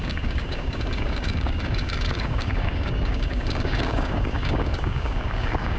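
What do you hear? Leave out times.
Wind rushing over the camera microphone of a mountain bike descending a gravel track, with the tyres crunching over loose stones and a dense clatter of small knocks from the bike. A steady high buzz runs underneath.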